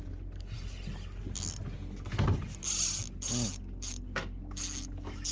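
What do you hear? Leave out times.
Ultralight spinning reel being cranked.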